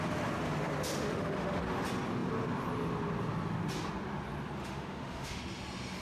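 Street traffic: a road vehicle's engine and tyre noise, slowly fading, with a few short high hisses.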